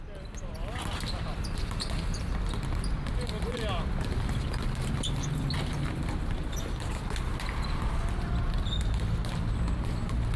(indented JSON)
{
  "title": "臺北科技大學, Taipei City - Basketball court",
  "date": "2015-06-18 18:06:00",
  "description": "Basketball court\nBinaural recordings\nSony PCM D100 + Soundman OKM II",
  "latitude": "25.04",
  "longitude": "121.54",
  "altitude": "16",
  "timezone": "Asia/Taipei"
}